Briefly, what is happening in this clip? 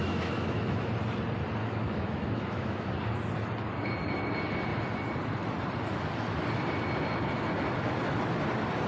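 Road traffic passing along a city street: a steady rumble and tyre noise.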